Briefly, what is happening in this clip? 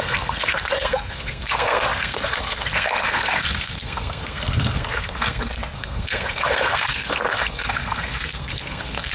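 Muddy water sloshing and splashing in irregular bursts as hands and bare feet dig and sweep through a shallow flooded puddle.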